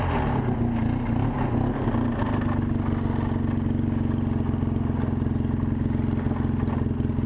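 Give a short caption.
ATV (four-wheeler) engine running under way.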